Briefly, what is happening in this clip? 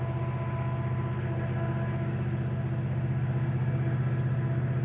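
A set of EMD SD70-series diesel locomotives working as mid-train helpers under heavy load, moving a loaded coal train up the grade. Their engines make a loud, steady low drone, with steady higher tones held above it.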